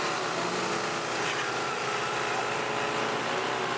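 A 1991 Pontiac Firebird Trans Am's V8 engine running hard as the car accelerates away down a drag strip, its note shifting in pitch as it pulls away.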